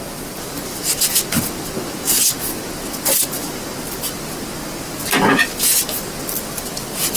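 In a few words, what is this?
handling noise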